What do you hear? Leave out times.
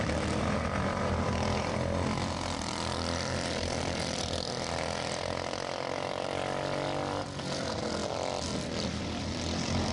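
A pack of 390 standard-class dirt-oval racing karts running at race pace, their 390cc single-cylinder four-stroke engines sounding together, the engine pitch rising and falling as they lap.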